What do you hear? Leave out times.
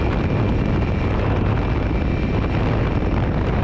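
Dirt bike engine running steadily at road speed in the upper gears, mixed with heavy wind noise on the microphone.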